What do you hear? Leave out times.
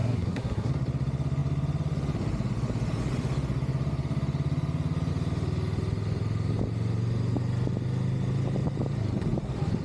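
Honda Rebel 500 (CMX500) parallel-twin engine running under way.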